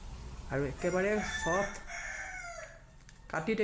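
A long, pitched animal call that starts under a second in and lasts about two seconds, ending in a falling glide.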